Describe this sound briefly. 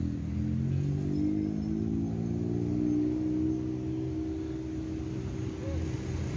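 Busy road traffic with tuk-tuks, motorcycles and cars.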